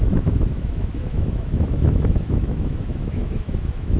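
Steady low rumble of wind-like noise on the microphone, with no speech.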